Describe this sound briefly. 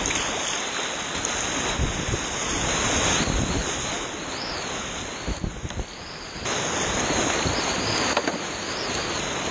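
River rapids rushing and splashing close around a whitewater kayak, with water and wind buffeting the microphone.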